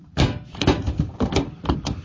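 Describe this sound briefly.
A small largemouth bass flopping on a boat deck.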